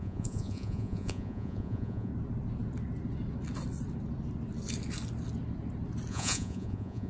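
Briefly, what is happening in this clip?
Casing being peeled by hand off a raw sausage: soft, scattered peeling and rustling sounds.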